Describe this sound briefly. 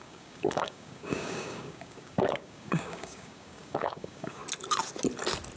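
Close-miked chewing of crunchy kimchi.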